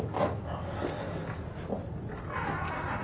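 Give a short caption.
Cricket chirping in a steady, fast, even pulse on one high note.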